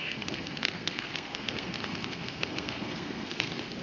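Outdoor ambience of rapid, irregular crackling clicks over a steady hiss, with a brief bird chirp at the very start.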